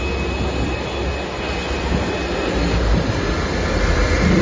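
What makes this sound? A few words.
cotton candy machine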